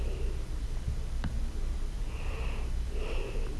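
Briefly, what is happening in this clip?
A person sniffing and breathing close to the microphone, about six short puffs that come roughly in pairs, with a couple of sharp clicks in between.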